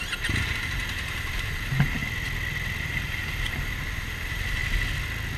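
BMW R1200GSA's boxer-twin engine running at a steady idle, with stream water rushing over rocks and around the front wheel.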